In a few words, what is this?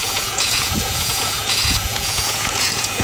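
steam engine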